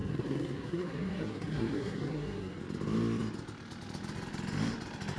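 Dirt bike engines running at low speed over rocky ground, the revs rising and falling as the throttle is worked, with short surges about three seconds in and again near the end.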